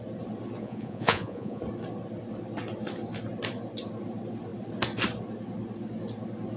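Scattered soft clicks and taps of tarot cards being handled over a steady low hum. There is a sharper click about a second in and two close together about five seconds in.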